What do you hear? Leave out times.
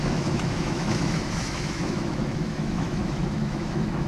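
Steady sea and wind noise, with wind blowing on the microphone.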